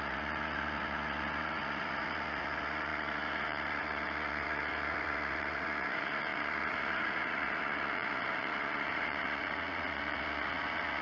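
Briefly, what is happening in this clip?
Paramotor engine and propeller running steadily in flight over a constant rushing hiss.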